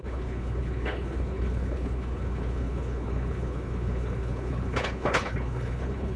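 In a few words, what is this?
skid steer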